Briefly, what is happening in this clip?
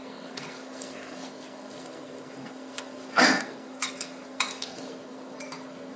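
Metal forks and spoons clinking and scraping against ceramic plates and bowls as people eat, in scattered short clicks over a steady low hum.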